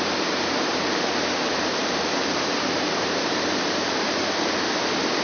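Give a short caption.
Steady loud rushing noise.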